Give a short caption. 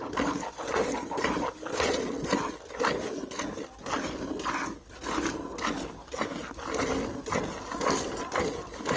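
Cow being milked by hand.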